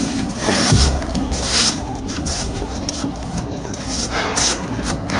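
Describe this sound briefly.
Rustling and light handling noises from hands working a car battery swap in an open engine bay.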